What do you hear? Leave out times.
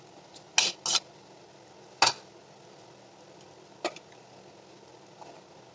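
A spoon and bowl clinking against the rim of an aluminium pot as raw shrimp are scraped into simmering curry.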